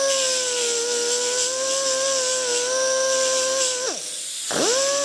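Small handheld electric grinder whining at speed as it grinds the silver-solder bump off a band saw blade joint, its pitch sagging a little as it bears on the metal. About four seconds in it is switched off and winds down, then it starts up again briefly and winds down once more near the end.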